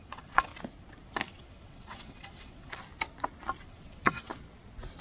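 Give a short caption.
Footsteps and a wooden walking stick on a stony dirt path: a run of irregular sharp clicks and knocks on gravel and stone.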